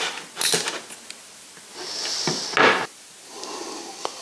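MDF drawer parts being handled and fitted together: irregular scraping and light knocks, with a sharp knock about two and a half seconds in, the loudest sound.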